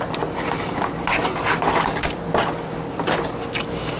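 Fried chicken being picked out of a paper takeout box and bitten into: a few faint, scattered crunches and clicks.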